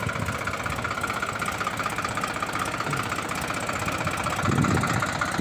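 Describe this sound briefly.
Solis 4215 tractor's diesel engine running steadily under load, pulling a reversible plough at a crawl in its lowest 'zero speed' gear. Short low rumbles come through now and then.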